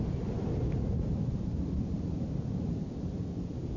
Clean Ocean Waves Foley
I created this foley by smoothly touching the microphones windshield!
It works perfectly!
Hope you find it useful!
beach, coast, coastal, sea, seaside, shore, surf, water, wave, waves